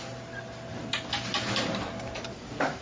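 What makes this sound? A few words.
serving tongs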